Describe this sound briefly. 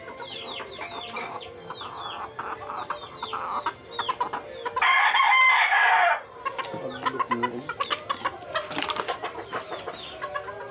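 Chickens clucking and calling in quick short notes.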